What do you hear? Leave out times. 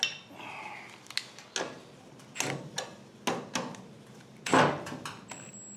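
Milwaukee Fuel stubby 3/8-inch cordless impact wrench snugging up the bolts on a PTO clutch in short bursts.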